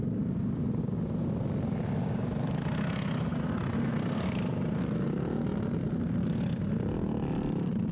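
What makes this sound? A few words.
go-kart engine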